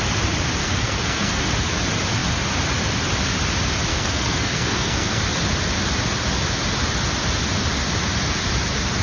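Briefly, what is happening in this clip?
Niagara Falls pouring over the brink and crashing onto the rocks below.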